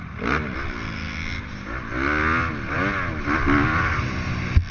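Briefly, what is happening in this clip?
Youth motocross dirt bike's engine, heard from on board, revving up and down as the rider races around the track.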